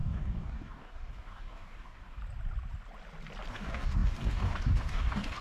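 Water rushing and splashing, as heard from a moving boat, quieter for a moment and then rising into a louder hiss in the last couple of seconds.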